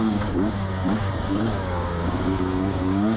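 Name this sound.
dirt bike engine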